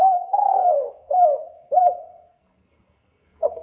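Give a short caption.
Spotted dove (Javanese derkuku) cooing: three loud phrases of four or five arched coos each, with short gaps between, after a soft opening note. A low rumble and hiss run under the third phrase.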